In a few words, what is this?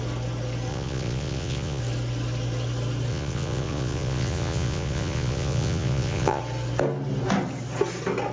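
scrub brush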